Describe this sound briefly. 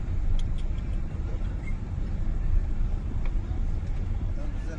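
Steady low rumble of a car's engine and tyres heard from inside the cabin while driving on a snow-covered road.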